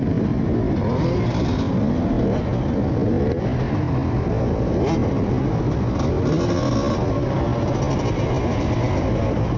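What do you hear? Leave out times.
Many dirt bike engines running close together, their pitches rising and falling over and over as the throttles are blipped and revved, including the rider's own KTM SX125 125cc two-stroke.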